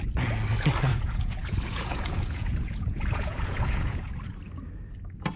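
Water splashing and trickling beside a kayak in two spells of a second or so, over a steady low rumble, with a few light knocks near the end.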